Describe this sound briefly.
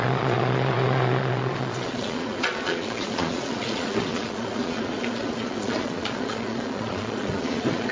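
Eggs cracked by hand and separated over stainless-steel pans, with sharp shell cracks and clicks, over a steady hum and rushing noise.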